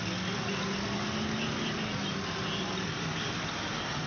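Engine of an off-road vehicle running hard, its pitch rising a little about a second in and easing back around two and a half seconds in, over a steady rumble.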